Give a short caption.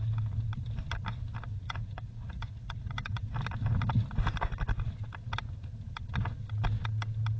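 Vehicle engine running steadily at low speed on a rough dirt road, with frequent knocks and rattles as the vehicle jolts over the ruts.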